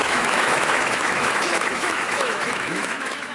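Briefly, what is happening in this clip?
Large audience applauding steadily, a long sustained ovation of many hands clapping in a lecture hall.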